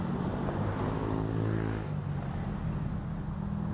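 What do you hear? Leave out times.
Road traffic passing close by: a steady rumble of vehicle engines and tyre noise.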